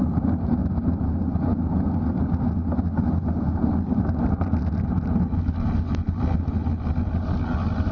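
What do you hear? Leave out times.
Steady rumbling noise of a Specialized Crux Elite X1 cyclocross bike being raced over a muddy course: tyres on the ground and wind on the microphone.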